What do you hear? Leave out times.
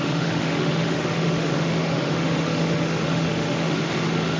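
A heavy vehicle engine running steadily.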